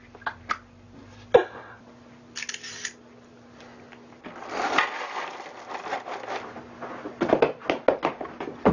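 A short spray from an aerosol body-spray can about two seconds in, then dry cereal pouring from the box into a bowl for a couple of seconds, followed by clattering footsteps near the end.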